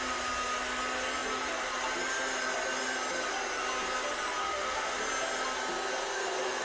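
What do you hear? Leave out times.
Electric rotary polisher running steadily against car glass, a constant motor whine over a hiss, as scratches are polished out of the window.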